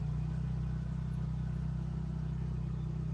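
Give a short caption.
UTV engine running steadily while driving up a rocky dirt trail.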